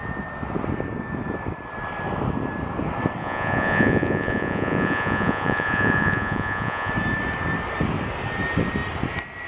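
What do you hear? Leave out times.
Airbus A319-112 with CFM56 turbofan engines on short final, a steady high whine over a rumbling jet noise.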